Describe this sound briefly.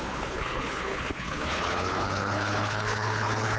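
Boat engine running low.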